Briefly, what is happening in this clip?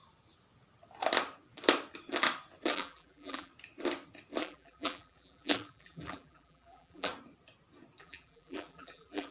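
Crispy fried chicken being bitten and chewed.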